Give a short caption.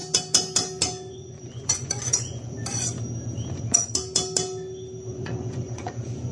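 Metal whisk attachment and a utensil knocking and scraping against a stainless-steel stand-mixer bowl of half-whipped egg whites.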